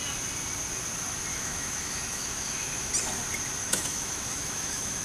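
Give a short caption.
A steady high-pitched insect drone.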